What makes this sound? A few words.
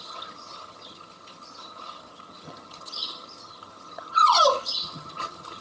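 puppy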